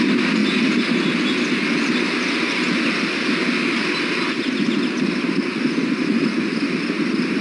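Steady outdoor background noise: a constant hiss and low rumble with no distinct events.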